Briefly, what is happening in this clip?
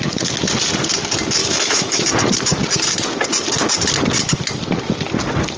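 Mountain bike descending fast on a dirt singletrack: a steady crackle and rattle of tyres over dirt and dry leaves.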